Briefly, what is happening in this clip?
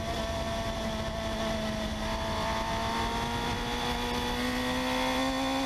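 Superbike engine heard from an onboard camera: it holds steady revs through a corner.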